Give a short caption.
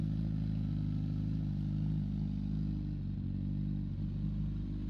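Honda CBR1000RR Fireblade SP's inline-four engine idling steadily through a Yoshimura exhaust.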